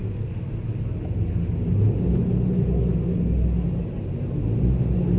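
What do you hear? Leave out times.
City street traffic.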